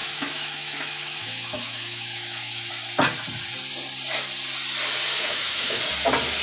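Lentils sizzling as they fry in hot oil and spice paste in a steel kadai, with one sharp metallic knock about three seconds in.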